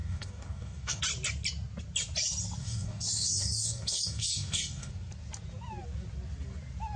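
Newborn baby macaque screaming in a run of shrill, harsh squeals, loudest a little past the middle: distress cries of a hungry infant kept from nursing. A few faint short chirps follow near the end.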